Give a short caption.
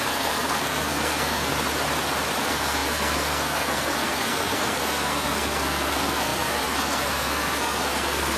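Rushing water of a rocky mountain stream cascading over small falls: a steady, even hiss.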